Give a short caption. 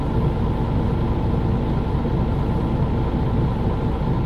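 A MAN Lions City city bus's diesel engine idling steadily while the bus stands at a stop, with an even hum that holds the same pitch throughout.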